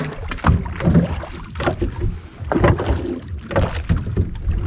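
A wooden oar paddling a small boat, splashing through the water with a stroke about once a second.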